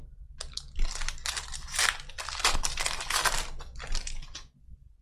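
The foil wrapper of a 2021-22 Panini Donruss Basketball hobby pack being torn open and crinkled by hand. The crackling starts about half a second in and stops shortly before the end.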